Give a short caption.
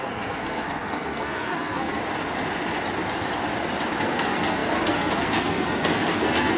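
A diesel-hauled train approaching and passing.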